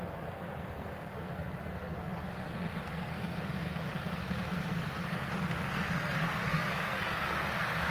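Turbine-powered Cessna Ag Husky agricultural plane's engine and propeller, a steady drone with a hiss on top, growing steadily louder as the plane comes head-on low over the ground.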